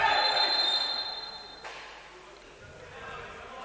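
Referee's whistle in a handball hall: one steady high blast lasting about a second and a half, over faint arena noise.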